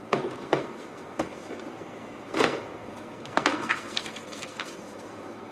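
Plastic storage tubs knocked three times against shelf and counter, then a brief scrape and a rapid run of clicks and crinkles as a container is opened and a folded sheet of paper unfolded, over a steady kitchen hum.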